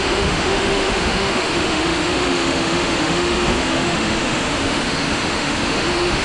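Small camera drone's electric motors and propellers whirring loudly, heard up close from its onboard camera, with a steady rushing noise. The motor tone wavers and splits as the motors keep changing speed to fight gusty wind.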